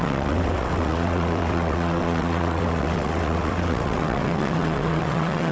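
Helicopter running steadily, heard from inside the cockpit as it hovers to dip its firefighting water bucket: a steady hiss with a low hum underneath.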